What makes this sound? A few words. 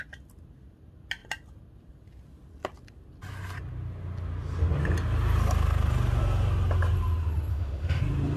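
car engine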